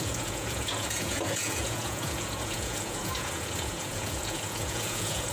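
Okra in a spiced yogurt gravy simmering in an uncovered kadai with a steady sizzle, and a few light clicks about a second in.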